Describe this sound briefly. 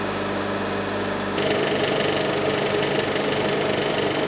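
Cinema film projector running, its film mechanism giving a steady mechanical whirr and clatter.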